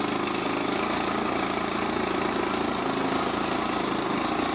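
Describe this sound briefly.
XYZ 53 cc two-cylinder boxer gasoline engine of a large model aircraft running steadily, its exhaust routed through a muffler to twin Keleo exhausts.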